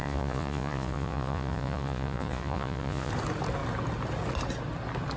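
Coconut milk boiling in a pot, a steady bubbling hiss, as sliced bitter melon and string beans are tipped in from a plate. A single sharp click about four seconds in.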